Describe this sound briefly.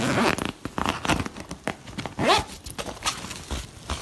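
Backpack zipper being pulled in several short runs, with fabric rustling as the compartment is opened.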